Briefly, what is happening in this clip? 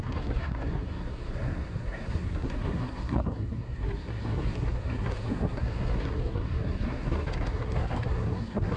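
Mountain bike descending a dirt trail: wind rushing on the microphone over the rolling of the tyres on dirt, with frequent small clicks and rattles from the bike.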